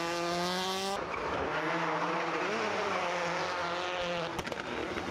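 A Ford Escort Mk2 rally car's engine revving up steeply, then after an abrupt cut about half a second in, a second rally car's engine running at high revs, the revs wavering, with tyres squealing and skidding as it slides and spins on tarmac.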